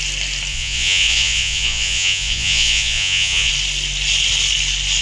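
Freshly added sliced onions sizzling steadily in hot oil with whole spices in a metal wok, stirred with a spatula.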